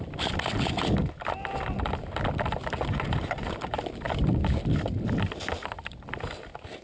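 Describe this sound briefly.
Footsteps crunching through dry leaves and forest undergrowth at a quick pace, with rustling of clothing and kit.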